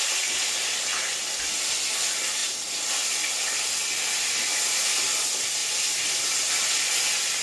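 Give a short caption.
Fish frying in hot oil.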